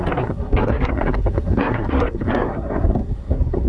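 Wind buffeting the microphone in uneven gusts, a rumbling rush that swells and dips.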